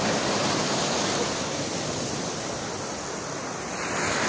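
Surf breaking and washing up the beach, easing off in the middle and swelling again near the end as the next wave comes in.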